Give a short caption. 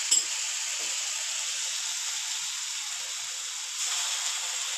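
Masala sizzling as it is fried down in an aluminium kadai on a gas stove, with a metal spoon scraping and knocking against the pan as it is stirred.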